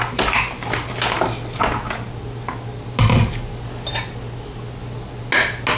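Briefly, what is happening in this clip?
A spoon scooping xanthan gum powder from a bag into a blender jar and stirring it.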